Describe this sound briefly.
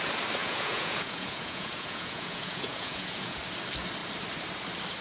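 Steady, even rushing outdoor ambient noise with no distinct events.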